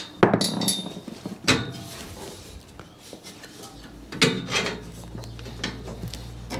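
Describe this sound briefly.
Irregular metal clinks and knocks of hand tools on engine-mount bolts and a steel tube chassis, as an engine mount is undone.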